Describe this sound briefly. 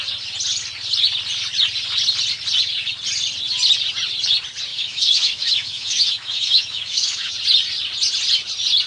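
A dense chorus of small birds chirping steadily.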